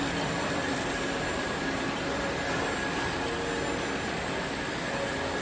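Automatic top-and-bottom labeling machine for plastic crates running, a steady, even mechanical whir and hiss with a faint high whine over it.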